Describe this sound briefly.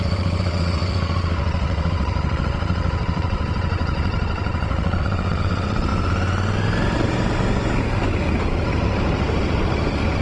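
Royal Enfield Shotgun 650's 648 cc parallel-twin engine and exhaust running on the move.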